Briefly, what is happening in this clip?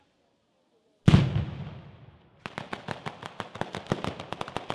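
Ground-level firecracker battery going off.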